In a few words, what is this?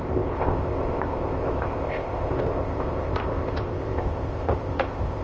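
acoustic coupler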